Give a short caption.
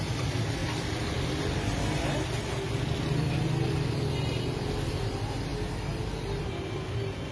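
Steady low mechanical rumble in the background.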